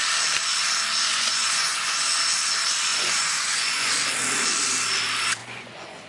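Milwaukee M12 cordless hedge trimmer running steadily, its blades cutting into a rose bush, which it struggles with. It cuts off about five and a half seconds in, followed by a few short knocks.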